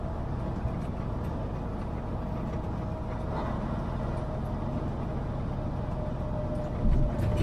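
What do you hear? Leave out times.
Semi truck driving, heard from inside the cab: steady engine and road rumble with a faint whine that slowly drops in pitch.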